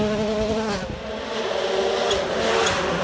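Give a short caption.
A 2017 Ford Fiesta WRC rally car's 1.6-litre turbocharged four-cylinder engine running hard on gravel, revving up and dropping back again and again through the gears.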